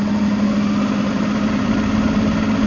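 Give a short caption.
Honda Transalp 700's V-twin engine running on the move, with wind and road rumble.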